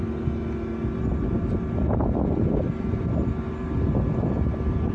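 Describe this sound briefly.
Steady engine hum of a crane lifting a sling-load of concrete-coated pipes, with irregular knocks and rattles over it.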